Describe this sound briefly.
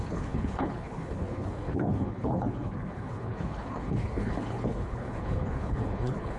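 Bicycle riding on a paved trail, heard from a chest-mounted action camera: a steady low rumble of wind and tyre noise.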